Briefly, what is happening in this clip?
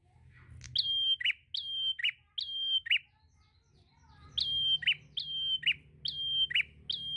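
Caged tailorbird (prenjak) calling loudly and persistently: sharp, downward-sliding notes in quick bursts of two to four, with short pauses between bursts.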